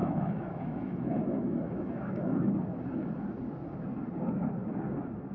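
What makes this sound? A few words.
fighter jet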